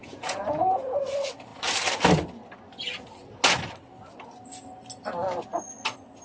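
A bird calling a few times in short wavering calls, with a few sharp knocks about two seconds in and again near the middle.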